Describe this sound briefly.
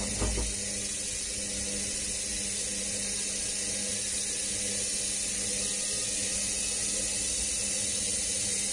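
Front-loading washing machine with its drum at rest, water flowing through it with a steady hiss over a faint steady hum.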